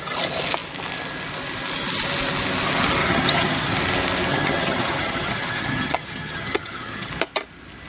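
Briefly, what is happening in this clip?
A perforated steel ladle stirs and tosses cooked rice in a large metal pot: a steady scraping rustle of the grains, broken by about eight sharp clinks where the ladle strikes the pot's side.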